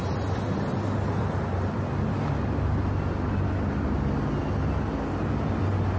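Steady low rumble with a faint hum, the background noise inside a cruise ship.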